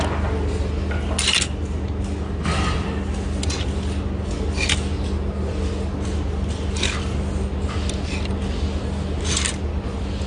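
Clothes hangers scraping and clicking along a clothing rack as garments are pushed aside one at a time, about five sharp scrapes a second or two apart, the loudest about one and a half seconds in. A steady low hum runs underneath.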